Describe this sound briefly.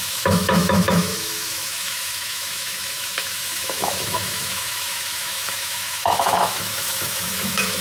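Chopped onions, mushrooms, carrots and celery sizzling in oil in a pot while a wooden spoon stirs them, with three short clatters of the spoon against the pot.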